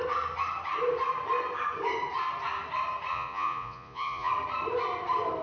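A dog barking and yipping over and over, several short pitched calls a second, with a brief pause about three and a half seconds in.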